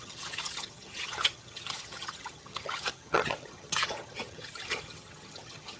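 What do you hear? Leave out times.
Hands scooping and sloshing through shallow muddy water and mud.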